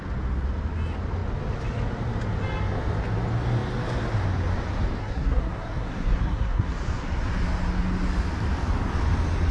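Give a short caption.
Steady road-traffic noise and wind rumble heard from a bicycle as it rides through city streets, with a few brief high-pitched tones standing out.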